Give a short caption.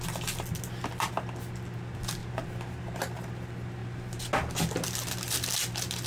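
A plastic trading-card wrapper is crinkled and torn open by hand as a card box is opened.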